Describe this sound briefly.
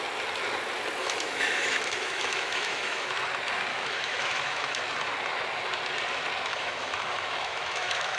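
Model railway trains running on the layout's track: a steady rumble of wheels on rail with clicking over the rail joints.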